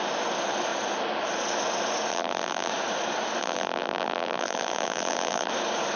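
Hobby servo motors whirring with a steady, gritty rasp as they follow the tilt of an MPU motion-sensor board moved by hand. The highest hiss drops out briefly a few times.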